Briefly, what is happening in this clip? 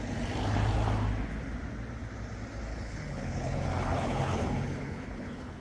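Two motor vehicles pass by one after the other over steady traffic noise.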